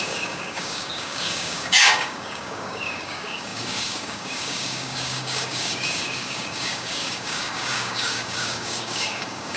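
Wad of paper towel held in tongs, rubbed back and forth across the hot steel top of a Blackstone griddle to spread a thin coat of seasoning oil: a steady scrubbing rub. One short, loud noise about one and a half seconds in, and faint bird chirps.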